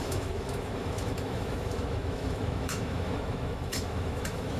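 Steady low hum of a 1974 KONE traction elevator car, with a faint steady tone above it and three sharp clicks in the second half, one as a car-panel button is pressed.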